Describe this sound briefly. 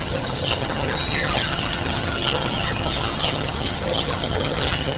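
Birds chirping and whistling, many short calls in quick succession, over a steady rushing background noise.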